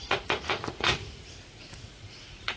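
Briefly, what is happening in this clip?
Scattered sharp clicks and taps of aluminium crankcase halves being handled on a glass tabletop.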